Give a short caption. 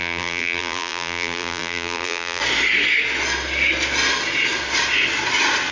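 Liquid nitrogen hissing and sputtering as it boils off at the dewar's outlet, with irregular metallic clinks and rattles.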